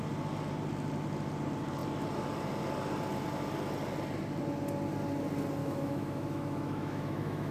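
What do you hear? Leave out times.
Grillo 27 hp four-wheel-drive ride-on mower's engine running steadily under load.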